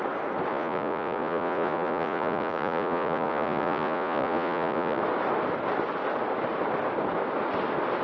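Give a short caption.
Steady rush of wind buffeting a bicycle-mounted camera on a fast road descent, with a faint steady whine underneath.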